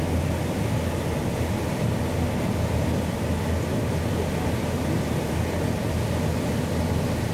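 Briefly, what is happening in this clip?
A cruise boat's engine running steadily, with the wake churning behind the stern: an even low-pitched noise with a rush of water over it.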